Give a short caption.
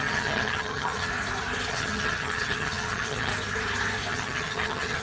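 Steady trickle of water in a fish tank, typical of an aquarium filter's outflow.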